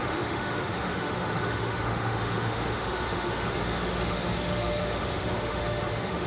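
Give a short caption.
Steady rumbling noise with a low hum underneath, unchanging throughout.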